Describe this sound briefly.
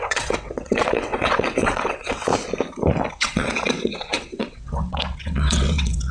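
Close-miked wet chewing of a mouthful of spaghetti in tomato sauce.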